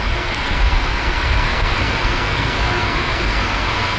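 Steady hiss of background noise with no distinct events.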